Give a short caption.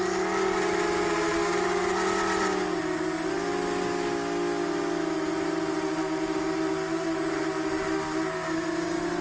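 Eachine Falcon 250 quadcopter's brushless motors and propellers whining in flight, heard from the camera on board, the pitch wavering as the throttle changes.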